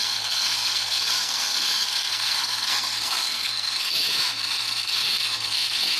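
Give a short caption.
Wet-blasting nozzle spraying a water-and-sand mix at about 90 psi onto a Jeep CJ6's steel body panel, stripping the paint: a loud, steady hiss, with the portable air compressor's engine running underneath.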